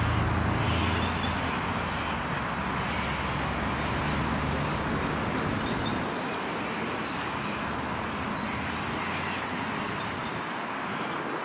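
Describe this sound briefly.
Road traffic noise.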